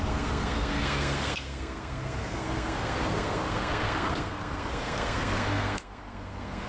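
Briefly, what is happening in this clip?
Steady, loud workshop background noise: a rushing din with a low hum. A few sharp metallic knocks come through as the steel frame is handled.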